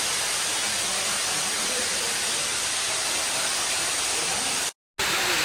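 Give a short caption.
Indoor waterfall: water pouring from a circular ceiling opening into a shallow pool, a steady rushing hiss.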